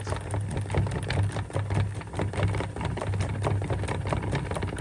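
Midwest Film Co. 400-foot bulk film loader being hand-cranked, its winding mechanism clicking rapidly and evenly as 35mm film is wound into a metal reloadable cartridge.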